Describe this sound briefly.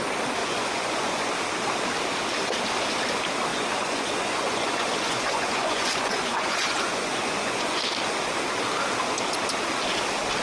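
Shallow rocky river flowing steadily over stones, with a few sharp clicks and small splashes now and then.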